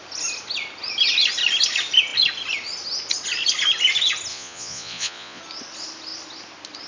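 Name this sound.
bird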